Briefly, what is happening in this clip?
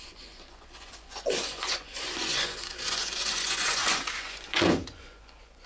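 A sheet of drawing paper torn up by hand.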